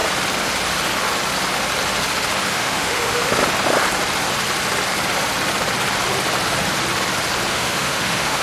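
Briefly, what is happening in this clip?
Steady, even hiss of outdoor background noise with a faint low hum underneath and no distinct events.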